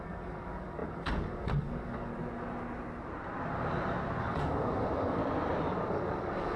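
Double metal doors of a commercial oven being handled: two sharp clunks close together about a second in as the doors shut, and another clunk a few seconds later. A steady rushing background runs underneath, growing louder in the second half.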